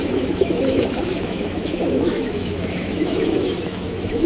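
Feral pigeons cooing: many low, wavering coos overlapping without a break.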